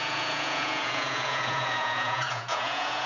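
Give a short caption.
Cordless drill motor running steadily.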